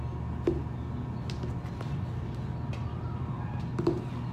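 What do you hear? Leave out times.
Steady low room hum with a few light knocks and ticks from a pair of black sneakers being handled.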